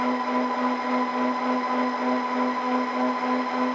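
Twin electric motors and propellers of a radio-controlled plane running steadily at cruise, heard from the camera on board: a constant whine with a faint regular pulsing about four times a second, over rushing air.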